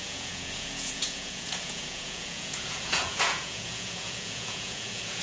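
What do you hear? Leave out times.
Power saw cutting an aluminium window section.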